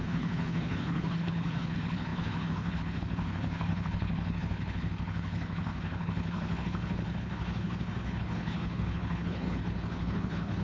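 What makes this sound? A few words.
motorcycle engine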